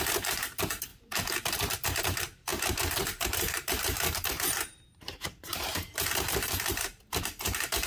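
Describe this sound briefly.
A Bennett type-cylinder (single-element) typewriter being speed-typed: a fast, continuous clatter of keystrokes, broken by a few short pauses.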